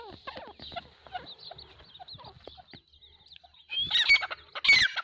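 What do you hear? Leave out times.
Grey francolin calling.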